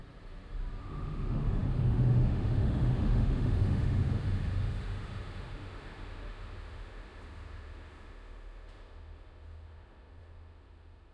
cologne, maybachstrasse, unterführung, ein zug
nachmittags unter zugbrücke, hallende schritte und stimmen, pkw und radverkehr, eine zugüberfahrt
soundmap nrw: social ambiences/ listen to the people - in & outdoor nearfield recordings
28 August, ~09:00